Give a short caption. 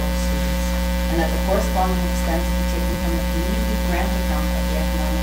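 Steady electrical mains hum on the microphone feed.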